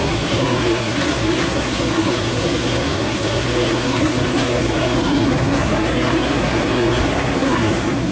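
Water trickling and splashing in the filtration of a bank of store aquarium tanks, with a steady hum underneath that drops away near the end.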